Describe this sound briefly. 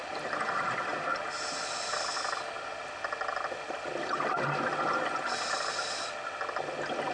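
Scuba diver breathing through a regulator underwater.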